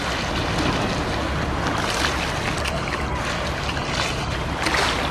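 Wind buffeting the microphone as a low rumble, over the steady wash of small waves at the river's edge, swelling softly a few times.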